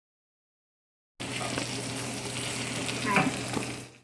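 Boiled ravioli frying in butter in a skillet: a steady sizzle that starts abruptly about one and a half seconds in.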